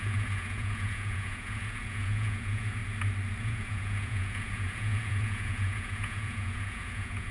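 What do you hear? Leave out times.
Wind rushing over the microphone of a camera mounted on a hang glider in flight: a steady low rumble that swells and eases.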